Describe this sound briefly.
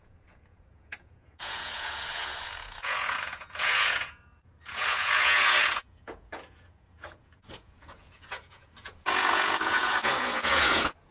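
Light metal clicks, taps and scrapes of hand work on a car's exhaust and underbody.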